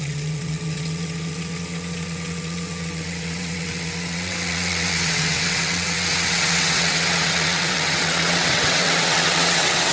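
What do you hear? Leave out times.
Small tipper truck's engine running with a slowly rising whine as the hydraulic tipper raises the bed.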